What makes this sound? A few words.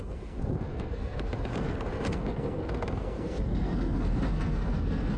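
wind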